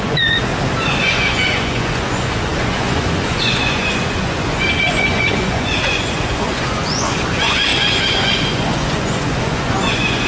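Short, high-pitched animal calls recurring every second or two, one rising in pitch, over a steady outdoor background.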